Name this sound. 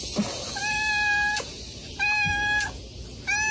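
cat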